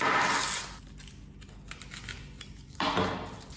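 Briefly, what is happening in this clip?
Dry, papery onion skin crackling and tearing as it is peeled off a yellow onion by hand, in many small crackles.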